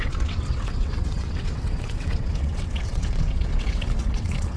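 Water from a garden hose running into a shallow tarpaulin pond: a steady pouring, trickling splash while the pond is being filled.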